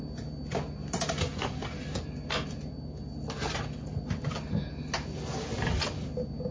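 Packing tape being peeled off an air fryer oven's door: a scattering of irregular sharp crackles and clicks, with a small cluster about a second in. A faint steady hum lies underneath.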